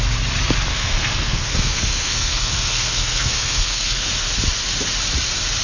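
Rain on a moving car, heard from inside, over a steady low hum of engine and tyres on the wet road, with scattered sharp raindrop taps.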